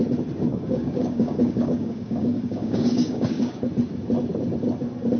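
Indian Railways passenger train running, heard from an open coach doorway: the wheels rumble and clatter over the rails, with a steady low hum underneath.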